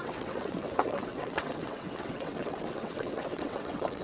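Geothermal hot spring bubbling and gurgling, a dense steady churn broken by many small irregular pops.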